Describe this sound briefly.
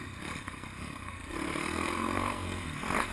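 Dirt bike engine running on a rough forest trail, the revs rising and falling as the rider works the throttle.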